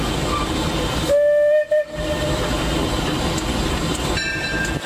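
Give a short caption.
Steam locomotive C.K. Holliday running, heard from the cab: a steady rumble throughout.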